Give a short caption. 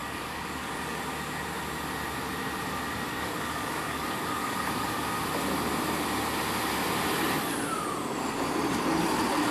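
Class 158 diesel multiple unit running past along the platform.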